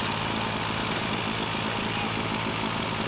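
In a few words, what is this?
small engine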